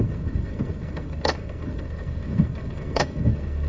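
Steady rain with a low rumble beneath it, cut by a sharp tick that comes three times, about every second and three-quarters.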